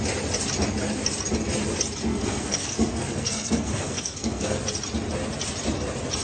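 Aluminium aerosol can printing line running: the chain conveyor and can-feed mechanism clattering steadily, with a regular clicking about twice a second over a continuous machine hum.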